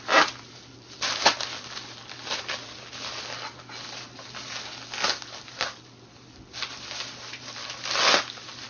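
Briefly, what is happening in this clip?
A shipping package being torn open by hand, its paper and plastic wrapping crinkling and tearing in irregular bursts.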